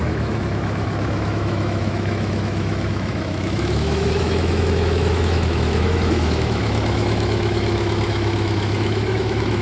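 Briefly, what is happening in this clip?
Isuzu C240 four-cylinder diesel engine of a TCM FD25Z2S forklift running steadily.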